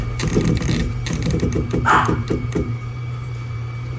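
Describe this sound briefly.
Onefinity Elite Foreman CNC's stepper motors jogged in short increments from the MPG pendant: rapid trains of small buzzing steps as the bit is lowered toward the zero mark, over a steady low hum.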